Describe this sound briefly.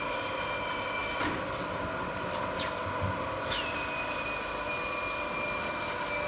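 A 5-layer 1500 mm cast stretch film line running: a steady mechanical hum with several constant tones.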